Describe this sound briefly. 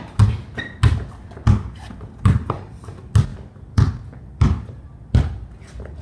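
Basketball dribbled on a concrete driveway.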